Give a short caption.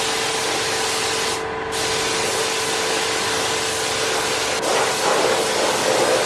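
Gravity-feed air spray gun hissing steadily as it sprays clear coat onto motorcycle body panels, with a few short breaks in the spray. A steady hum runs under it for stretches.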